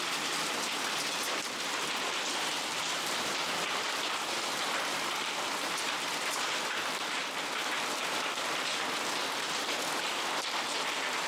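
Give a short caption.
Hail mixed with rain falling on clay roof tiles and a tiled floor: a dense, steady patter of many small hits that does not let up.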